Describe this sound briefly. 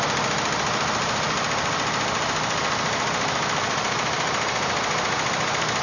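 Lejia multi-head industrial embroidery machine with over a hundred heads running at speed, its needle heads stitching in a rapid, steady mechanical clatter.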